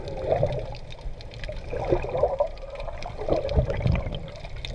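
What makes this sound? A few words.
swimming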